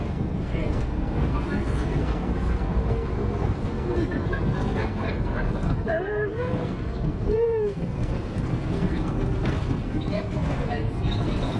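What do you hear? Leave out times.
Steady engine and road rumble heard from inside a moving bus.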